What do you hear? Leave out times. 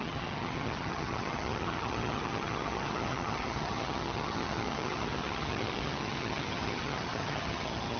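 Steady rush of wind and road noise on a bicycle-mounted camera's microphone while riding.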